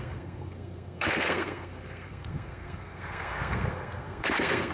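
Two loud reports of gunfire about three seconds apart, each a sharp crack with a short echo, during a firefight.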